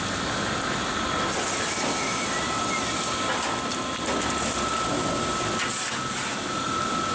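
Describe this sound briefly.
Inclined belt conveyor and its drive running steadily while carrying chunks of waste wood, a constant high whine over an even mechanical rush.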